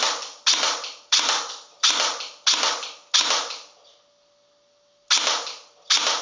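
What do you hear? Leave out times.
G&G PCC45 electric airsoft gun firing single shots. There are a few spaced-out shots.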